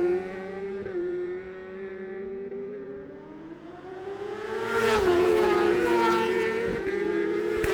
Jacksons Ln, Scarborough, UK - olivers mount road racing 2021 ...
bob smith spring cup ... 600cc group B qualifying ... luhd pm-01 mics to zoom h5 ...
22 May 2021